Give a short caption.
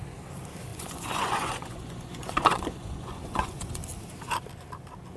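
Pickup truck engine idling steadily.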